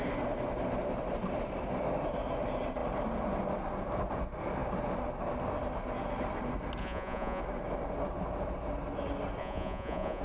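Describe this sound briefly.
Steady engine hum and tyre noise of a car driving along a road, heard from inside the cabin.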